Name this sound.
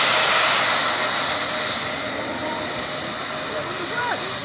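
ducted fan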